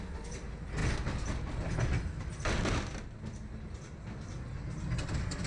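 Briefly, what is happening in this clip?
Ghost train ride car running along its track: a steady low rumble broken by many sharp knocks and bangs.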